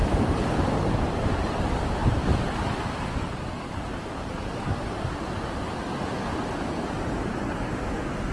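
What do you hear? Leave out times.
Sea waves washing on the shore, with wind on the microphone.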